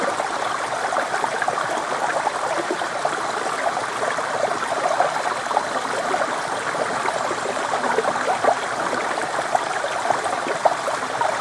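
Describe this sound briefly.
Small mountain stream sliding down a rock slab and spilling into a pool: a steady babbling rush of water flecked with little splashes and bubbles.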